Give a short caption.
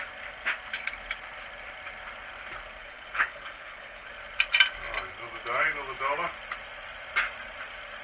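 Scattered light metallic clicks and clinks of small hand tools and steel parts being handled on a milling-machine vise.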